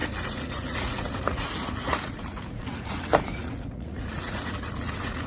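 Packaging crinkling and rustling as it is handled, with a few small knocks.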